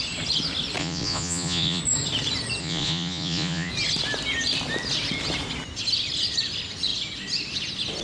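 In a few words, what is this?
birds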